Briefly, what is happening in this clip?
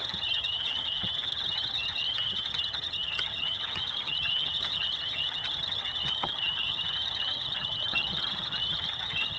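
A dense, steady night chorus of many small calling creatures: rapid high-pitched chirps overlapping into one unbroken trilling that carries on throughout, with a few faint clicks over it.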